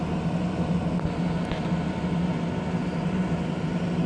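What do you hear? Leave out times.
Diesel engines of a tracked excavator and a dump truck running steadily as rock is loaded into the truck, with three sharp knocks of rock hitting the truck's steel bed.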